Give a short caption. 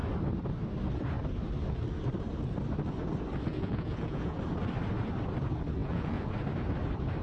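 Steady wind rushing over the microphone of a camera on a moving motorcycle, with the motorcycle's engine and road noise underneath.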